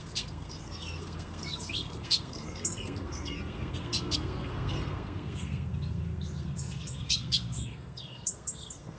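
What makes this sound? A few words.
birds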